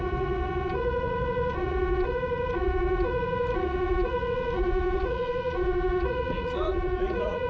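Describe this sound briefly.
Fire truck's two-tone siren, alternating evenly between a low and a high note, heard from inside the cab over the low drone of the truck's engine.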